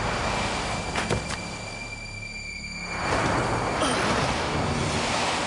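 A wind-like rushing noise with a couple of sharp clicks about a second in. It thins out, then swells again about three seconds in.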